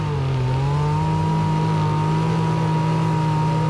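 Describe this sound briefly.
Side-by-side UTV engine running hard and loud, its pitch held steady for long stretches and swinging as the throttle is worked.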